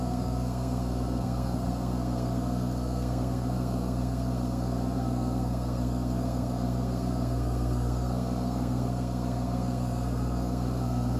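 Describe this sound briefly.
Bobcat mini excavator's diesel engine running steadily while its arm and thumb hold a log over a sawmill bed.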